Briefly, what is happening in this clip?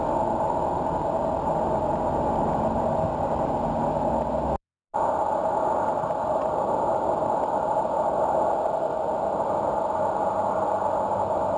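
Steady road traffic noise, a continuous even rush of passing vehicles.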